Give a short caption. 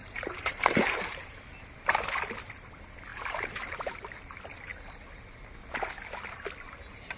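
Water splashing and sloshing in short bursts beside a kayak as a hooked bass is fought at the surface, with a few sharp knocks in between.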